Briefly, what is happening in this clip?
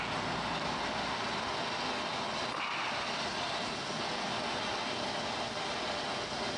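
Ground fountain firework spraying sparks with a steady hiss.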